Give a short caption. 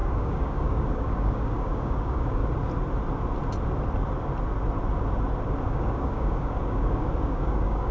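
Steady road noise of a car driving at highway speed, heard from inside the cabin as an even low rumble.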